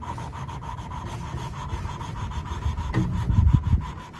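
A valve being lapped by hand against its seat in a 1931 Ford Model A engine block, with the lapping tool spun back and forth and valve grinding compound between the faces: a quick rhythmic gritty rasp, several strokes a second. A few low bumps come about three seconds in.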